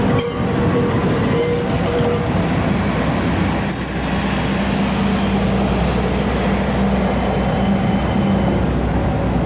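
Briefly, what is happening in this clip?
Diesel-hauled passenger train of K3 Premium economy coaches passing close by.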